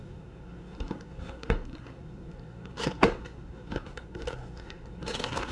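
Cardboard box flaps being pried open with a few sharp clicks, then a plastic parts bag crinkling as it is pulled out of the box, starting about five seconds in.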